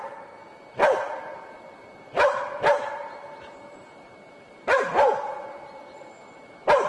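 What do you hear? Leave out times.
A dog barking.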